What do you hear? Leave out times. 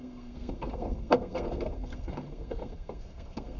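Small fishing boat afloat on open water: water lapping at the hull and a low wind rumble.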